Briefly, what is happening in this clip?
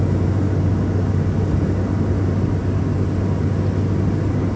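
Steady road and wind noise of a taxi travelling at speed on an expressway, heard from inside the cabin: a constant low rumble with a hiss of rushing air over it.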